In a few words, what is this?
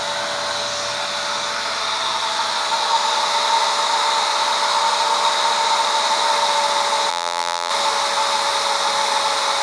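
angle grinder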